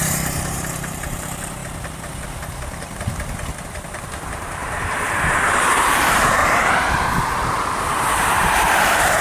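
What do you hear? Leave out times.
A motor vehicle's engine running.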